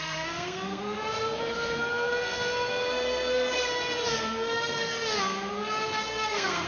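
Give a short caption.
Electric hand planer whining as it cuts along a Korean red pine slab, its motor pitch dropping each time the blades bite on a pass and rising again as it eases off.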